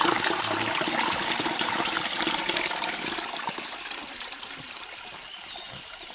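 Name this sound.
stream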